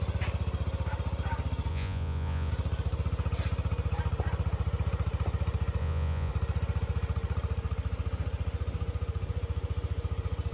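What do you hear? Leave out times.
First-generation Yamaha NMAX's 155 cc single-cylinder engine idling steadily through its stock muffler.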